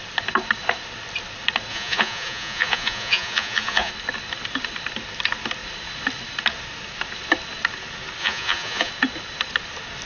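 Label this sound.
water drips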